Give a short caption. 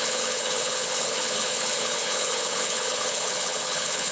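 Servo motor and belt drive of a scratch-built 4th-axis indexer on an X2 mini mill, in spindle mode for turning.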